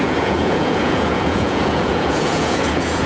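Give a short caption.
Narrow-gauge passenger coaches rolling steadily over the rails on a curve, a continuous rumble of wheels on track with a faint high-pitched wheel squeal.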